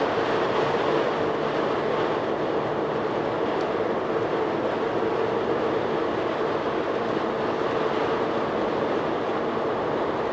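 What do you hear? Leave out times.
Steady road noise heard inside a moving car: tyre roar with a steady hum underneath.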